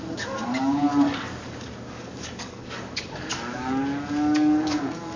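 Holstein calves mooing: two long calls, one about half a second in and a longer, louder one near the end, with scattered light knocks.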